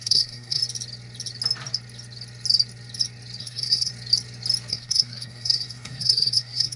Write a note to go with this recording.
Pet Crickets for my pet frogs floating on an island above my carnivorous pet fish